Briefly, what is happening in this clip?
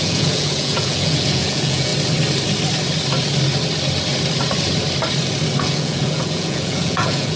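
Chopped turkey, onion and peppers sizzling in hot oil in a frying pan as they are stirred with a wooden spoon, with a few sharp clicks along the way.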